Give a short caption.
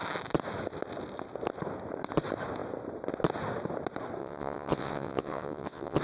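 Fireworks barrage: shells and comets fired from a launcher, bursting in rapid, dense succession with bangs and crackle.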